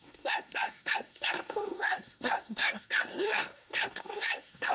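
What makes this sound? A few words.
dog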